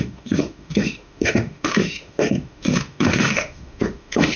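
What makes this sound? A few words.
stirring utensil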